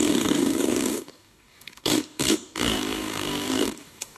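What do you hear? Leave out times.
Raspberries blown with the lips: two long, low, buzzing trills.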